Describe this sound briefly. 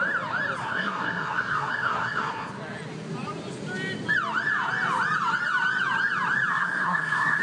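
Police motorcycle sirens.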